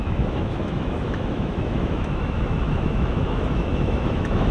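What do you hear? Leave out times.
Loud, steady wind rushing over the microphone of a camera on a tandem hang glider in flight.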